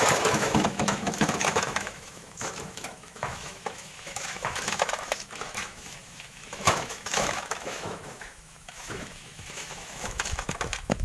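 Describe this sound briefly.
Stones and gravel being loaded by hand into metal wheelbarrows.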